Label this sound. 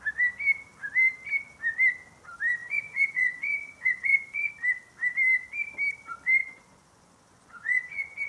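cockatiel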